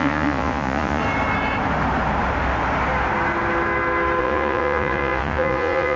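Convoy traffic passing, with a vehicle horn giving a long blast from about halfway through, breaking off briefly and then sounding again near the end.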